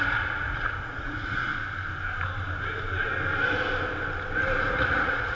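Steady hum and echoing background noise of an indoor ice arena, with a few faint far-off clicks from the play at the other end of the ice.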